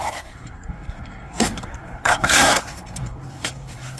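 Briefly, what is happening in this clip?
Hand tools knocking and clinking on hard building materials during pipe and cement work: a string of irregular sharp knocks.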